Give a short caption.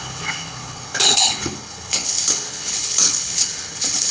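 Flat steel spatula scraping and clinking against a stainless steel kadai while stirring coarse urad dal flour roasting in ghee.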